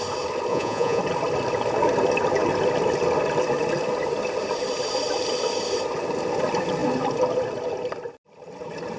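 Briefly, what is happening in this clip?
Scuba diver's regulator breathing underwater.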